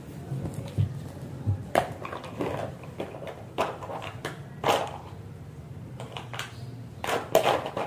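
Tailoring tools being handled on cloth over a stone floor: a plastic ruler and measuring tape set down, slid and picked up while chalk marks are made, giving irregular light knocks, scrapes and rustles in two short clusters.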